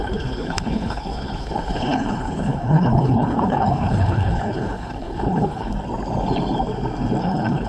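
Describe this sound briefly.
Underwater gurgling and bubbling of a scuba diver's exhaled air, a steady rumble with a few louder surges as breaths are let out.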